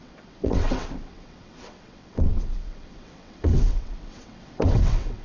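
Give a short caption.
Hands handling a closed cardboard box.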